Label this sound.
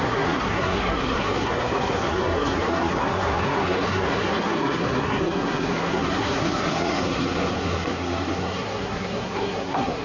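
diesel railcar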